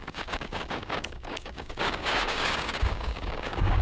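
A Silberwirbel ground spinner, a small youth firework, sputtering as it throws out silver sparks: dense crackling for the first couple of seconds, then a steadier hiss. Wind buffets the microphone in the last second or so.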